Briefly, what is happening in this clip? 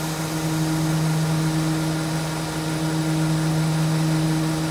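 Sydney Trains double-deck electric train standing with its on-board equipment humming steadily on a few fixed tones.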